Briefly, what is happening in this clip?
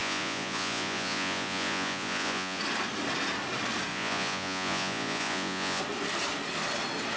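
Freight train flatcars rolling past close by: steel wheels rumbling steadily on the rails.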